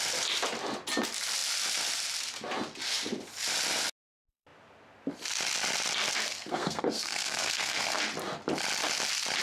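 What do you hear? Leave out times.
Homemade air gun firing long rapid-fire streams of BBs: a steady rush of air over a dense, irregular clatter of pellets striking the cardboard and plastic-wrapped target.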